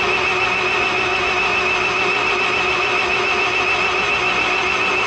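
Electric drill running hard under load, spinning the Oliver 1855 over/under powershift's hydraulic pump for a pressure test of about 160 to 165 PSI: a steady high whine that cuts off at the very end. The drill is labouring enough to start smelling of burning.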